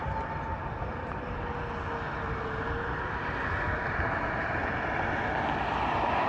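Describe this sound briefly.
Road traffic: a vehicle approaching on the road.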